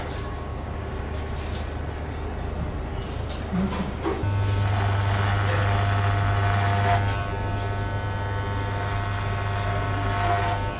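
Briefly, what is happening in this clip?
Corded electric hair clippers buzzing steadily as they trim the sides and neck.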